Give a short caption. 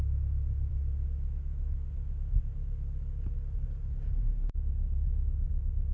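Widebeam canal boat's diesel engine running steadily while cruising.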